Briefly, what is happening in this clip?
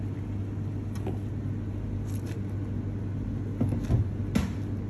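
Steady low mechanical hum.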